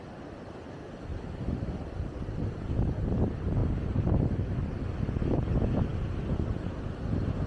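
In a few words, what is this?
wind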